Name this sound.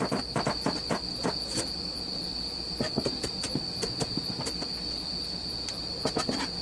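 kitchen knife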